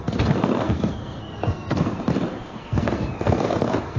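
Aerial fireworks going off: a quick run of bangs and crackles as shells burst, with a thin whistle slowly falling in pitch through the middle.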